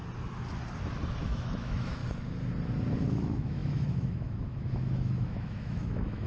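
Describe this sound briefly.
Interstate traffic passing below: motorcycles, cars and tractor-trailers make a continuous rumble that swells and eases as vehicles go by.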